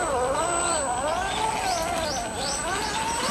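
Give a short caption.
Electric motor and gears of an Axial SCX10 II 1:10 RC rock crawler whining, the pitch rising and falling over and over as the throttle is worked while it crawls over rocks. Birds chirp in short rising calls alongside.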